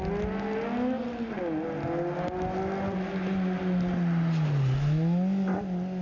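Small rear-engined racing saloon of the Fiat 600 type, its engine running hard in a steady, loud note. The pitch dips twice and climbs back as it comes off and back on the throttle through the course.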